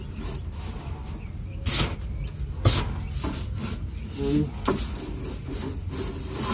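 Paint spray gun hissing in a few short bursts as primer is sprayed onto cabinets.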